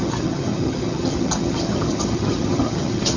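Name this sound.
room tone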